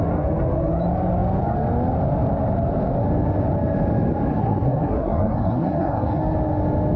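Turbocharged 1JZ straight-six of a Lexus IS300 drift car at high revs through a tandem drift. The pitch rises and falls in long sweeps as the throttle is worked, over a steady rush of tyre and road noise.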